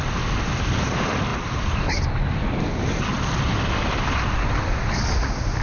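Wind rushing over the microphone of a skier moving downhill, with the steady hiss of skis sliding over packed, groomed snow and a couple of sharper edge scrapes about two and five seconds in.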